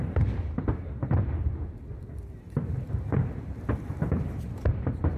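Aerial firework shells bursting in an irregular string of sharp bangs, about a dozen, with a short lull a little after one and a half seconds in.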